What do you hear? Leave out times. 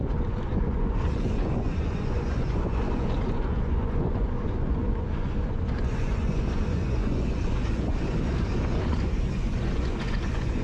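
Steady wind buffeting the microphone of a camera riding along on a mountain bike, mixed with the rumble of the ride over a dirt trail.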